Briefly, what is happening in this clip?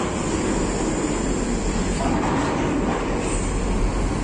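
Mercedes-Benz coach driving off a ferry onto the dock ramp and passing close: a loud, steady engine rumble and road noise.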